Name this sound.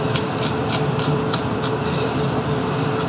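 fish scaling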